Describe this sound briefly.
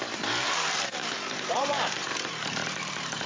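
Trials motorcycle engines revving in short bursts, the pitch climbing and dropping again several times as the riders feed in throttle to clamber over rocks and roots.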